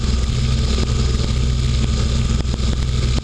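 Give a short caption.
Inflatable hovercraft's engine and caged propeller running steadily as it travels over snow, loud and continuous.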